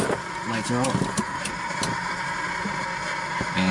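Steady drone of a Cessna 172's engine idling, heard inside the cockpit, with brief muffled voices over it.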